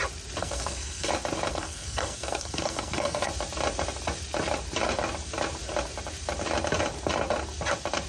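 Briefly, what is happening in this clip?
Onion-tomato masala sizzling in a pan while it is stirred, the utensil scraping and knocking against the pan in quick, irregular strokes.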